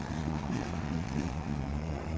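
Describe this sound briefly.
Two EMD GP38-2 diesel locomotives, each with a 16-cylinder two-stroke 645 engine, rumbling steadily as they roll slowly past at close range during switching moves.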